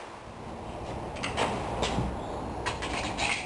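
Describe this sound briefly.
Derringer Mendoza pistol firing a 4.5 mm pellet on a blank cartridge.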